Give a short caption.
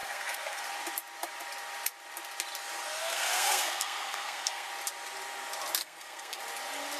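Scattered small clicks and taps of a MacBook Pro display assembly being handled and jiggled into place.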